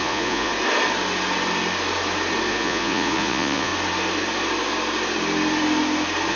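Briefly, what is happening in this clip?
Hoover Senior 6525C vintage upright vacuum cleaner: a few clicks.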